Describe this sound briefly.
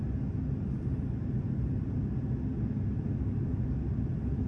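Steady low rumble of an airliner's engines and rushing air, heard from inside the passenger cabin on approach to landing.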